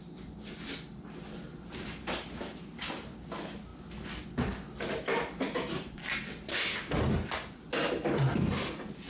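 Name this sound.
tool handling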